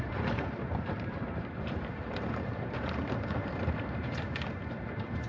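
Automatic car wash heard from inside the car's cabin: a steady rush of water and foam being sprayed and scrubbed over the body and windows, with a low rumble and scattered sharp taps.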